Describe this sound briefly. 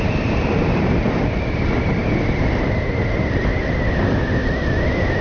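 Motorcycle on the move, engine running under a steady rush of wind and road noise.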